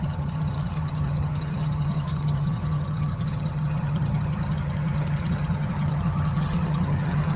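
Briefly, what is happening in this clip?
1953 Dodge pickup's flathead six engine idling steadily.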